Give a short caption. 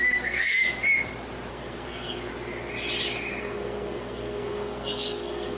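Blue-bellied parrot (sabiá-cica) calling: a run of short warbling, whistled notes with sharper, higher notes between them.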